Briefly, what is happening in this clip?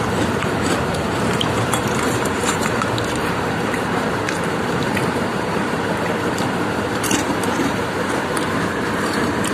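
Crisp Bingo Mad Angles corn chips crackling and clicking as they are handled in a steel bowl: a few short, sharp clicks scattered over a steady background hiss.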